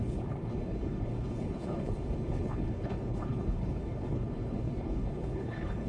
Linnei, Yunlin - inside the Trains
1 February, ~20:00